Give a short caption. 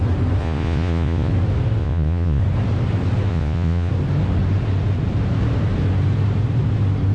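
Several jet ski engines running steadily at speed together, a low drone, with water rushing and spraying through the wakes and wind buffeting the microphone.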